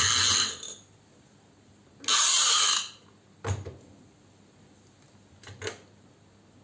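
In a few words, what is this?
toy car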